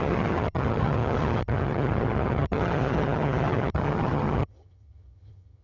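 Loud street traffic noise from heavy motor-scooter and car traffic, in several short clips that each cut off abruptly about every second. About four seconds in, it drops to a faint indoor hush.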